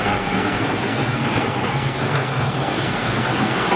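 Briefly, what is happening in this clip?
Hiroshima Electric Railway 900-series tram, a former Osaka city tramcar, running on wet street track as it arrives at a stop.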